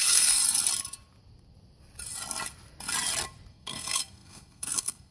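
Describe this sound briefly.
A boot sole scraping gritty dry concrete mix across a driveway crack to work it in, in a series of irregular scrapes.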